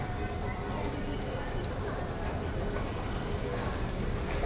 New Taipei City, Taiwan - in the station underground hall
Start walking from the square, To the station underground hall, Go to the MRT station
Banqiao District, New Taipei City, Taiwan